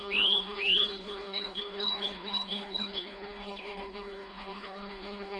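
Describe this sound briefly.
Buzzing of a flying insect: a steady drone with a slightly wavering pitch.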